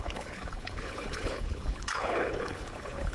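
A metal ladle stirring thick, simmering goat-leg paaya gravy in a large metal pot, giving a few light scrapes and clicks over a low wind rumble on the microphone.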